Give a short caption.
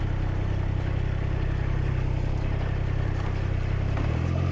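Triumph Trident 660's inline three-cylinder engine pulling the motorcycle up a steep dirt track in Road riding mode.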